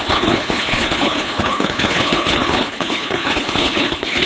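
Homemade handheld firework gun firing non-stop: a dense, rapid crackle of pops and shots.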